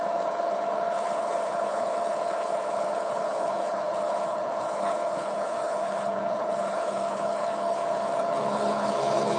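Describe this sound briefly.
Air spray gun hissing as it sprays primer onto a bare motorcycle frame, over a steady whine.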